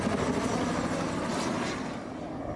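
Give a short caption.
Bell 206B-3 JetRanger III crop-spraying helicopter flying a low pass: turbine whine and rotor blade chop.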